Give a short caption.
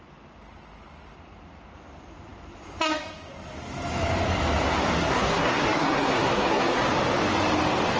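A DB Cargo Class 66 diesel locomotive, 66105, with its two-stroke V12 engine, hauling a freight train past.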